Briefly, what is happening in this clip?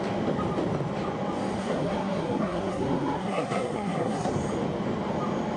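Running noise of a JR East Joban Line train heard from inside the passenger car as it pulls out of the station and gathers speed: a steady rumble of wheels on rail with a faint hum from the running gear and a few light clicks.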